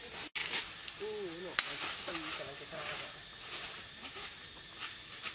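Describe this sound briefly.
A person's voice, soft and faint, over a rustling hiss.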